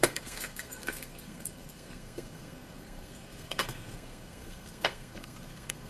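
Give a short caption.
Light clinks and clicks of a fork on a plate and condiment bottles being handled and set down at a meal.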